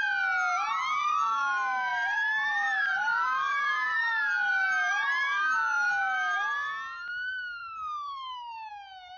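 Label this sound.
police siren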